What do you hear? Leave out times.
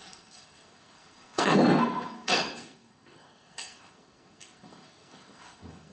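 Metal bonsai tools (pliers and wire cutters) clicking and clinking as a pine branch is wired.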